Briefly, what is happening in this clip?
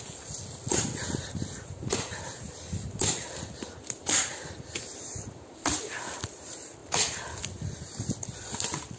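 Bellota axe chopping pine branches.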